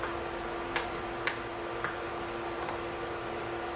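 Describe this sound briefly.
Induction cooker running with a steady electrical hum, while a fork clicks against a bowl, chopping fried egg.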